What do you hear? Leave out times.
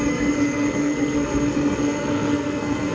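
Boeing 747-400F's four jet engines after landing: a steady rumble with held whining tones, slowly fading as the freighter rolls away along the runway.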